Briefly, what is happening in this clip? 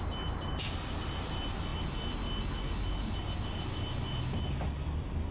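MAN D 2866 straight-six diesel running steadily, heard from inside the bus cabin.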